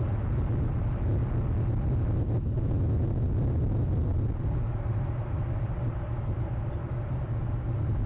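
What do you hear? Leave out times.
Steady, loud low rumble of wind buffeting an outdoor webcam microphone, with no bird calls heard.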